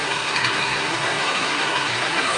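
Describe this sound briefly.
Milling machine running with an end mill cutting into a steel workpiece: a steady machining noise with a shrill cutting edge.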